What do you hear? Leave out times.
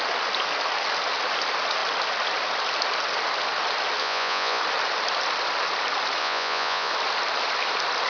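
A creek running steadily, a continuous rushing hiss of flowing water, with a couple of faint clicks.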